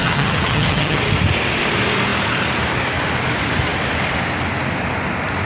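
Street traffic noise with wind buffeting the microphone, the gusts strongest in the first second and a half and then a steady hiss.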